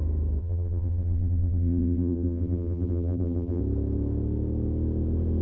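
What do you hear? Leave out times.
Polaris RZR Turbo side-by-side's turbocharged twin-cylinder engine running under way, heard from the cab with wind and road noise.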